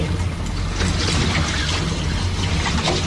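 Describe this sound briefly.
Sounds aboard a small fishing boat at sea: a steady low hum, wind buffeting the microphone, and water against the hull, with irregular sharp knocks throughout.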